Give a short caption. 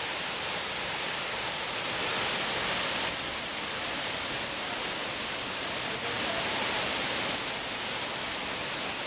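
Shiraito Falls, a wide curtain of many thin cascades and a main fall, pouring over a cliff into a plunge pool.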